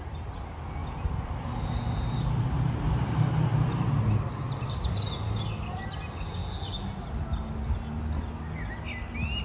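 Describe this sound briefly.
Outdoor ambience.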